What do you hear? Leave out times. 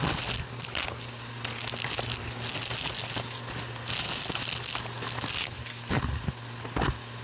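Bissell vacuum running with a steady low hum and a faint high whine while small bits of dusty debris crackle and click irregularly as they are sucked up, with several louder sharp cracks.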